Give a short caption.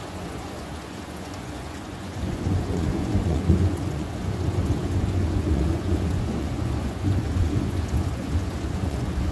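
Steady rain falling during a thunderstorm.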